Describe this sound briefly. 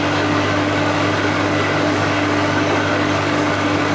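Microwave oven running mid-cycle: a steady, unchanging hum at one pitch with a fan-like whir.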